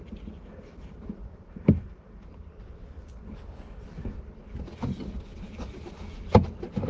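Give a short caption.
Handling noise from hands working inside the plastic heater box under a truck's dashboard.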